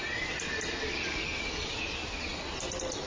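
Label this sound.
bird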